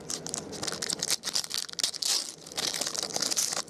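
Foil wrapper of a 2012 Bowman Draft baseball card pack being torn open and crinkled, a run of crackles that is loudest in the second half.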